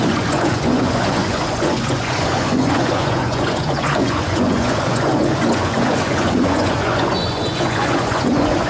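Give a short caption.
Water lapping and trickling around a small boat as it glides along a river.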